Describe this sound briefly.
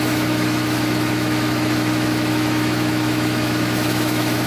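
Diesel engine of a John Deere 544K wheel loader running steadily at idle.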